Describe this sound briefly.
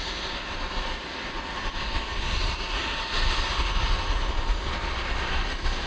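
Jet aircraft engines running.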